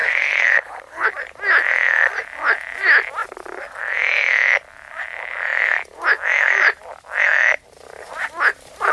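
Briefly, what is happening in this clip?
A chorus of many frogs croaking over one another in a marsh.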